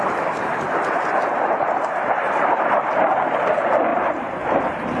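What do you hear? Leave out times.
JF-17 Thunder fighter's single RD-93 turbofan roaring in a display pass overhead.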